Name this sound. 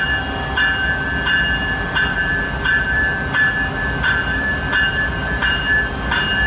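train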